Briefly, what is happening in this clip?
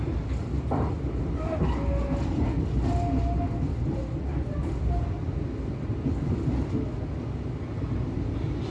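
Train running through a station, heard from inside a carriage: a steady low rumble.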